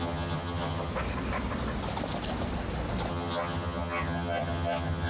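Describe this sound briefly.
French bulldog panting and sniffing at the grass.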